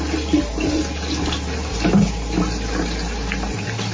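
Water running from a tap into a bathroom sink while someone washes their face, with a few louder splashes about two seconds in.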